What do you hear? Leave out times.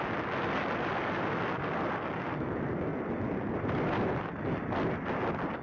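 Loud, steady wind rush and buffeting on a keychain camera's microphone carried in flight, with no clear motor tone standing out.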